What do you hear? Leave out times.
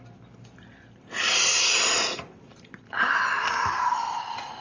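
Two hard snorts through the nose.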